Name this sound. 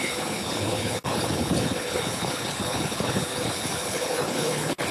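machinery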